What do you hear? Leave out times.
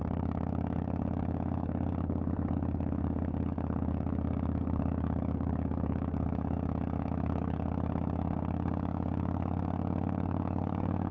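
Harley-Davidson Sportster Forty-Eight 1200XL's 1200 cc V-twin running through loud Vance & Hines exhaust pipes.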